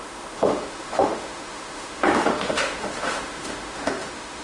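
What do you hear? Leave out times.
Jigsaw puzzle pieces being placed and tapped down on a puzzle board and tabletop: a string of short knocks and clicks.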